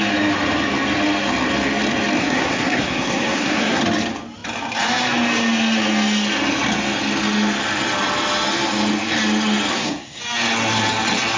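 Handheld pneumatic tool running at high speed against sheet steel, its whine wavering in pitch as it loads up. It stops briefly twice, about four and ten seconds in.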